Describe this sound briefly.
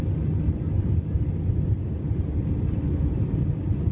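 Cabin noise of an Airbus A320 on its takeoff roll: the jet engines at takeoff thrust and the runway rumble make a loud, steady, deep roar.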